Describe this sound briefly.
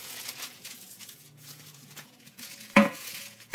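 Newspaper rustling and crinkling as sheets are handled and spread flat on a concrete floor.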